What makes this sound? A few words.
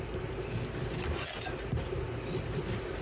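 knife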